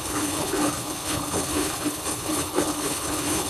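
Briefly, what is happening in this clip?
Pot of soup boiling.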